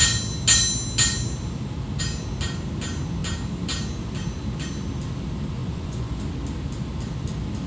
Mid-Town Belvedere, Baltimore, MD, USA - Metal Forging
Recorded in the outdoor metalworking area behind Station building where blacksmithing was taking place. You can hear the tinging of hammer on anvil as well as the drone of various machinery outside the building.